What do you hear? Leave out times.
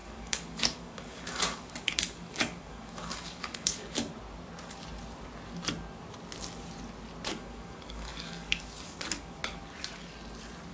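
Clear glitter-filled slime being squeezed and folded by hand, giving sticky clicks and pops.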